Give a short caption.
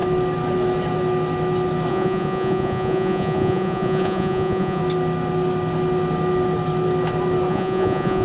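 Airbus A320 jet engines running steadily at idle as the airliner taxis, heard inside the cabin: a constant hum with several steady tones over an even rush of air.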